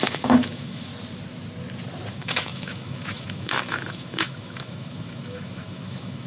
Playing With Bionics 2
binoculars, brush, fiddling, high-quality, hit, hits, metal, noise, objects, random, scrapes, taps, thumps, variable, voice